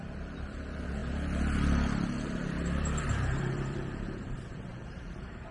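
A motor vehicle passing close by, its engine swelling to a peak in the middle and fading away, over steady street noise.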